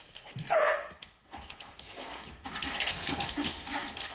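A husky gives one short, loud bark that falls in pitch, about a second in.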